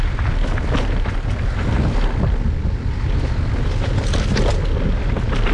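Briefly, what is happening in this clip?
Wind buffeting the microphone of a camera riding on an electric mountain bike, with a steady deep rumble and many quick clicks and rattles from the bike and tyres on rough trail.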